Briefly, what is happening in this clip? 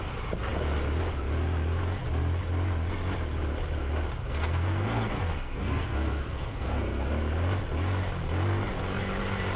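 Motorcycle engine running as it is ridden up a rough trail.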